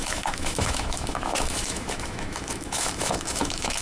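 Plastic shrink wrap crinkling and tearing in quick, irregular crackles as it is peeled by hand off a trading card box.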